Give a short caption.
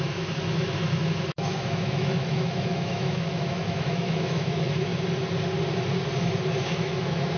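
Electric air blower of a floating-ball exhibit driving the jets that hold styrofoam balls aloft.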